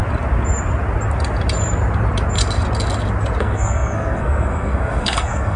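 A small songbird gives thin, high chirps about once a second over a steady low rumble, with a few sharp clicks.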